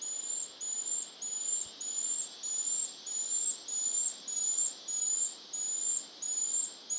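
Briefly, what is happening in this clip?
Moustached Puffbird singing.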